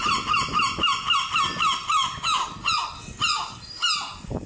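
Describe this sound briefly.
Herring gull calling.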